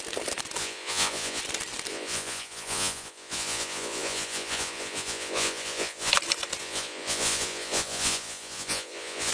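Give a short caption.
Small plastic bags of beads crinkling and tapping as they are handled and packed into a plastic drawer, a continuous run of light rustles and clicks.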